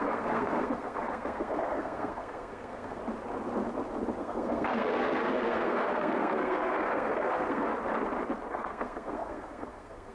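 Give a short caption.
Heavy rain pouring down as a dense, steady rushing hiss.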